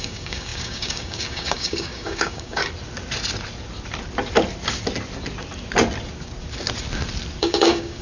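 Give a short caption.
Scattered light clicks, taps and rubbing of hands fitting the fuel line onto a small lawn mower engine's carburetor.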